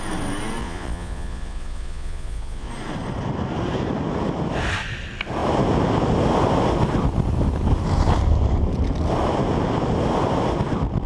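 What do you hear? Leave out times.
Snowmobile engine running.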